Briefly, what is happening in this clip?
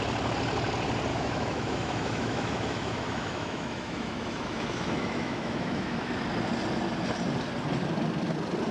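Diesel locomotive hauling a train of tank wagons approaching along the line and running past, its engine and wheel noise growing steadily louder.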